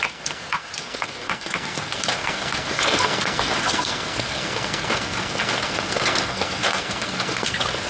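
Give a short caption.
Stone pestle pounding ingredients in a stone mortar: a long run of quick, sharp knocks.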